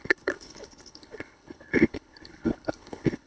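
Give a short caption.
Grey francolin (pateel teetar / bhora titur) calling.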